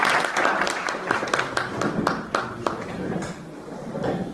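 Audience applause dying away into a run of single claps, about four a second, which stop about three seconds in.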